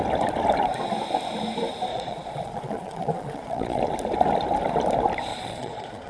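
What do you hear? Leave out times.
Scuba diver breathing through a regulator, heard underwater.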